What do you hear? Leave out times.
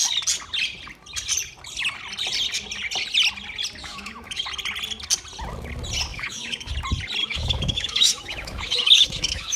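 A flock of budgerigars chattering and chirping continuously while pecking at seed, with many short sharp clicks of beaks at the food.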